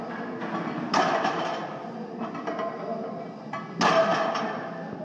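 A loaded barbell with iron plates clanks down onto a wooden deadlift platform twice during speed deadlift reps, about three seconds apart. Each touchdown is a sharp metallic hit, with the plates ringing and rattling for about a second after. The sound cuts off abruptly near the end.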